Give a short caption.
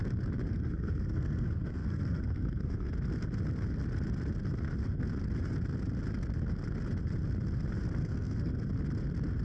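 Steady running noise of a moving vehicle: a continuous low rumble with wind noise.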